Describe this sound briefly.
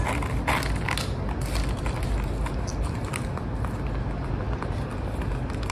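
Handling of a quilted leather zip pouch: scattered soft scrapes, rustles and clicks as it is turned in the hands and its metal zip is pulled open.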